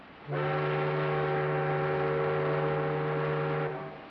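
A steamship's whistle blowing one long, steady blast that starts about half a second in and stops just before the end.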